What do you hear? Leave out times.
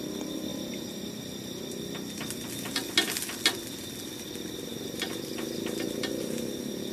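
Skewered meat grilling over charcoal on a wire grill.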